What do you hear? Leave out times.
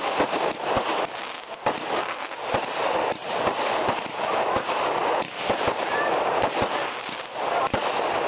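Consumer aerial fireworks going off without pause: a steady hiss of launches and burning stars under many sharp pops and bangs from the bursts.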